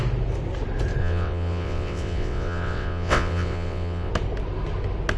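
Four sharp plastic clicks at irregular intervals as a flat pry tool works the keyboard of an HP Pavilion G6 laptop loose, its retaining tabs snapping free of the chassis.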